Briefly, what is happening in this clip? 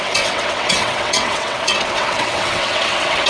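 Pressure-cooked oxtail with onions and peppers sizzling in an enamelled cast-iron pot as a metal spoon stirs it, with about a dozen sharp clinks of the spoon against the pot at irregular moments.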